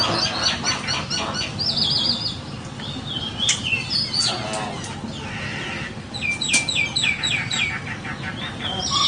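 Small birds chirping in quick repeated trills of short high notes, with a few sharp clicks in between.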